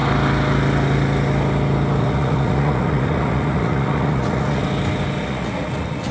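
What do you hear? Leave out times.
Engine-driven generator running steadily with an even, low hum.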